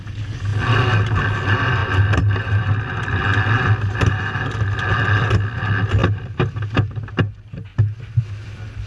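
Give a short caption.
Wind buffeting the microphone over water rushing and splashing along the hull of a sailboat driving hard under sail in a strong breeze.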